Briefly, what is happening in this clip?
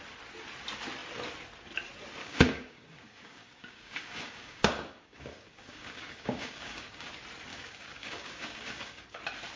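Plastic wrapping rustling and crinkling as new food-storage containers are unpacked and handled, with a few sharp knocks of containers being set down, about four in all.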